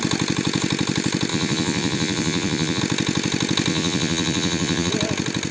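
Small pump engine running steadily with a fast, even chugging beat.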